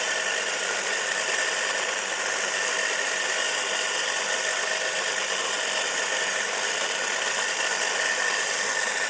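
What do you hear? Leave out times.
Single-phase electric motor of a walk-behind furrowing cultivator running steadily under load as it cuts a furrow through the soil.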